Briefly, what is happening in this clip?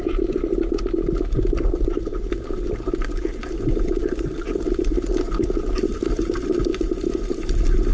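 Underwater sound as heard through a camera's waterproof housing: a steady, muffled rush of water with scattered faint clicks.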